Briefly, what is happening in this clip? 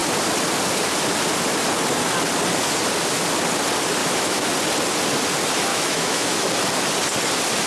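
Hailstorm.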